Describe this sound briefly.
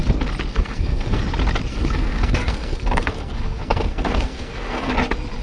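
Mountain bike ridden fast down a wet trail: a steady rumble of wind on the microphone under the rattle and repeated knocks of the bike on the rough ground.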